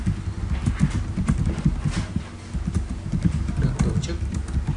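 Typing on a computer keyboard: a quick, irregular run of key clicks and thumps.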